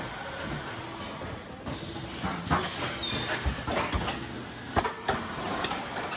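Industrial thermoforming machinery running with a steady mechanical noise and air hiss, broken by several irregular sharp clanks.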